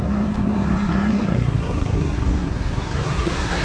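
Road traffic: a motor vehicle's engine runs close by with a steady hum that drops away about one and a half seconds in, leaving steady traffic noise.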